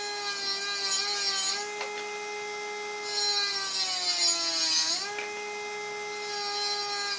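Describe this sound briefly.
Electric woodworking power tool cutting wood. The motor whines steadily, its pitch sagging briefly each time it takes load, while the hiss of the cut comes and goes.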